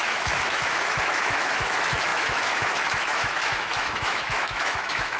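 Audience applauding, many hands clapping together, fading out near the end.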